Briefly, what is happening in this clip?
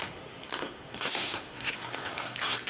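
Plastic protective film crinkling and rustling as it is picked and peeled off a new computer monitor's bezel. It comes in short spells.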